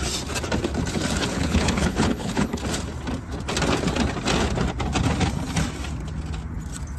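Rustling, clicking and scraping of things being handled and moved about as someone rummages inside a car, with a steady low rumble underneath.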